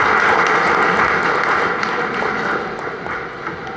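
Audience applauding, a dense patter of hand claps that thins out and dies down over the last second or two.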